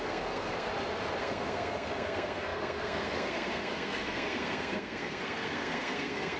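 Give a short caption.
Diesel-hauled freight train, with locomotives G531, 8055 and 9045 and a rake of hopper wagons, approaching and passing.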